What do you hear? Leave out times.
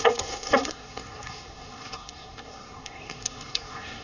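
Hands working rice-flour roti dough, with bangles clinking.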